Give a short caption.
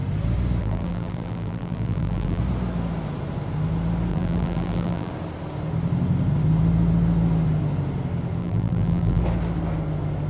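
Jeep Grand Cherokee WJ engine revving up and down over and over while crawling slowly off-road over steep ruts.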